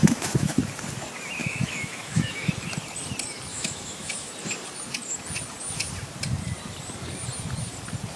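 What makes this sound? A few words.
horse hooves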